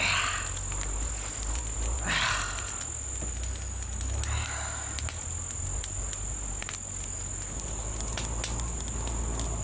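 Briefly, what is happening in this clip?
Insects calling in one steady high note, with scattered sharp crackles from a small wood campfire.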